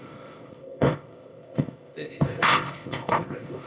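Several sharp knocks and clinks of objects being handled, the loudest around two and a half seconds in, over faint background speech.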